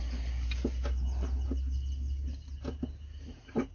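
Scattered light metallic clicks and knocks as the steel cylinder block and parts of a dismantled hydraulic piston pump are handled on a steel plate, the loudest knock near the end. Birds chirp faintly, and a low steady hum fades out about two and a half seconds in.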